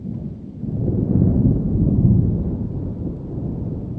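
Deep rolling rumble of thunder, swelling over the first second and then slowly easing.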